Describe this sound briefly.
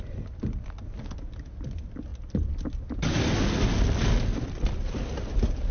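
Hands rummaging through rubbish in a dumpster: plastic bags rustling and crinkling while sheets of plasterboard and cardboard shift, knock and clatter against each other and the bin.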